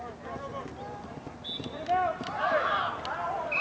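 Distant shouting from football players and coaches across an open field, many voices overlapping and swelling in the second half. Scattered sharp claps, and a short high steady tone near the end.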